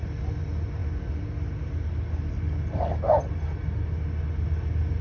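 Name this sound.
dog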